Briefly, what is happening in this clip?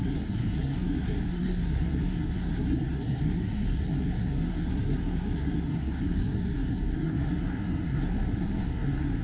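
Helicopter's engine and rotor drone heard from on board, loud and steady throughout with a strong low hum.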